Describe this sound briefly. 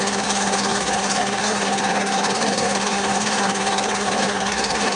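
Film projector running with a steady mechanical whirr and a constant hum.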